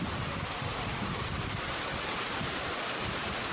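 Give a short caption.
Steady loud rush of water, a mountain stream or waterfall, as an even hiss across all pitches.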